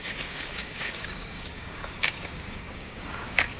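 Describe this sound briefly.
Insect drone held at one high pitch, with scattered sharp clicks and snaps close by.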